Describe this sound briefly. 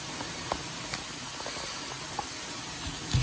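Foil booster-pack wrapper being torn open and crinkled by hand, in several bursts with pauses between.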